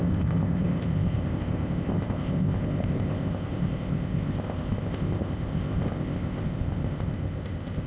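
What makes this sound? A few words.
bicycle riding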